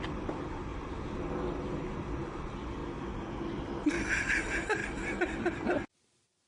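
Steady outdoor background noise, with a series of short, sharp sounds about three and a half to five and a half seconds in, before the audio cuts off suddenly.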